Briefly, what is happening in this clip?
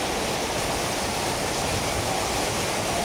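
Steady rush of heavy rain pouring down, mixed with the flow of a river, an even unbroken hiss.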